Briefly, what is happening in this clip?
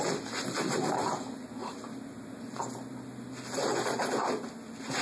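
French bulldog sniffing and snuffling with its nose pressed into a coir doormat, in three uneven bouts.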